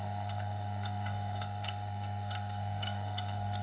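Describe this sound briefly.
Homemade Farnsworth fusor running under high voltage: a steady low electrical hum with a buzzing, fast ticking over it, not changing throughout.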